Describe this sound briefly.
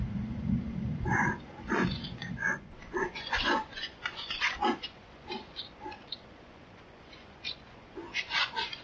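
An American black bear moving through dry brush.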